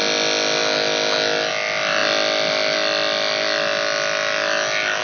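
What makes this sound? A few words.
hair clipper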